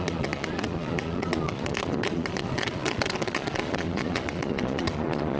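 Fireworks display firing volleys of rising coloured stars in quick succession: a dense, unbroken string of sharp cracks and pops over a steady rumble of launches.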